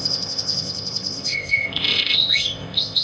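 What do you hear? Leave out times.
Domestic canary singing: long runs of fast rolling trills of rapidly repeated notes.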